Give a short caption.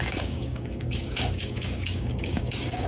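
A baby prehensile-tailed porcupine gnawing corn kernels off the cob: a fast, uneven run of crunches and clicks from its teeth.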